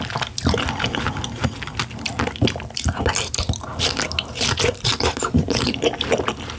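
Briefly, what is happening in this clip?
Close-up eating sounds of red dragon fruit being bitten and chewed: wet mouth smacks and soft crunches coming quickly and unevenly.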